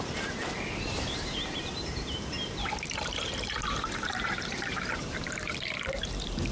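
Water trickling and dripping in small, quick splashes for about three seconds, starting about three seconds in and stopping suddenly.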